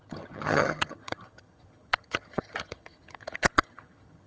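Handling noise as a small camera is picked up and moved: a brief rustle about half a second in, then a run of sharp, irregular clicks and knocks.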